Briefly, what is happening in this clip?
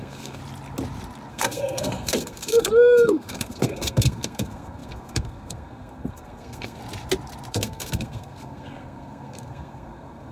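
Scattered knocks and thumps on a fishing boat's deck as a freshly landed American shad is handled.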